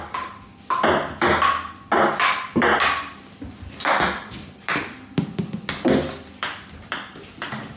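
Table tennis ball in a rally, clicking sharply off the paddles and bouncing on a wooden dining table, one or two hits a second.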